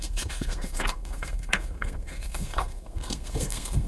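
Hardcover book being handled and opened, with paper rustles and light clicks of the cover and pages.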